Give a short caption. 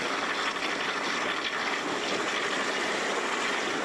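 Class 35 Hymek diesel-hydraulic locomotive's Maybach engine working under power as it hauls the train, heard from an open coach window along with a steady rush of wind and wheel noise.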